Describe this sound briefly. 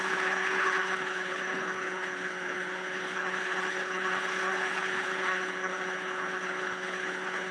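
Electric pusher motor and propeller of a Multiplex EasyStar RC plane, whining steadily as heard from a camera on board, with wind rushing past.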